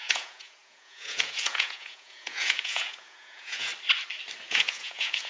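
Small kitchen knife cutting raw sweet potato on a paper plate: five quick bursts of crisp cuts and blade taps, about one every second.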